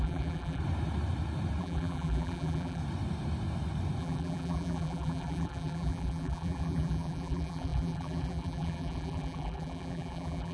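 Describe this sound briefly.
Claas Lexion 760 combine harvester running under load as it harvests corn, a loud, steady engine and machinery noise.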